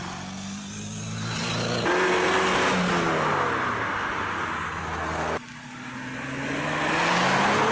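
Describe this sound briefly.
A sequence of sports cars accelerating hard.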